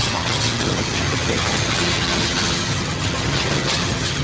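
Freight train of steel hopper cars rolling past close by: a steady loud rumble of wheels on rail, with repeated clacks from the wheels.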